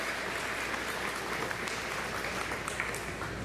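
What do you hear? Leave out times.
Audience applauding steadily, with a few sharper single claps standing out, as a graduate receives a diploma.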